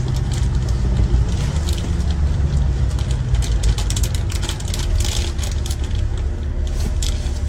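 City street traffic: a motor vehicle engine running close by as a steady low rumble with a faint hum, with scattered light clicks on top.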